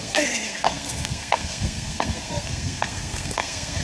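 Beach tennis paddles striking the ball in a fast rally: a series of about seven sharp pocks, roughly one every two-thirds of a second, the loudest about a second in.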